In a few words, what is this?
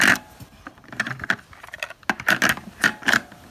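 cassette player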